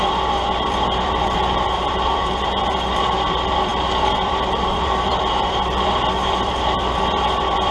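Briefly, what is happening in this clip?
Kubota L3901 tractor's three-cylinder diesel engine running steadily at a constant working speed while pulling a field implement.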